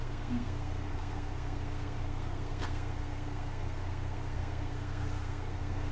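Steady low hum with a fainter higher steady tone over it, and a faint click about two and a half seconds in.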